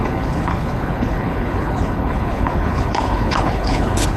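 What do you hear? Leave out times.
Paddleball rally.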